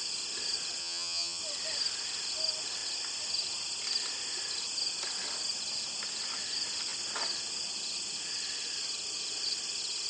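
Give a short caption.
Crickets and other insects chirping in a steady, high, pulsing chorus, with a few faint clicks now and then.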